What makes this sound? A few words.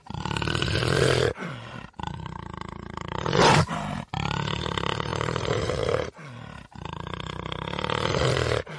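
tiger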